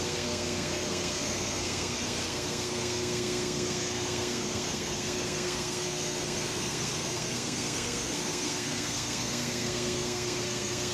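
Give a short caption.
ThoYu TY-1300-600 comprehensive wood pallet crushing machine running, a loud, steady whir with a few constant hum tones and no separate knocks.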